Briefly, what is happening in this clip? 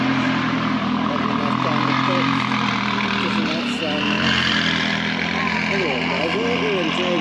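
McLaren GT race car engine idling.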